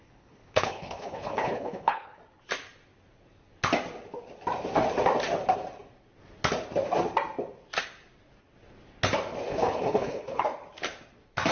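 A toy gun fired about six times, each shot a sudden noisy burst that trails off over a second or so.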